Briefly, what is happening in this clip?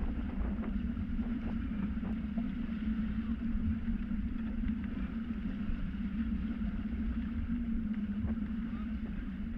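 Steady rush of water along the hull of a Hanse 355 sailing yacht moving fast under sail, with a low rumble and scattered small knocks.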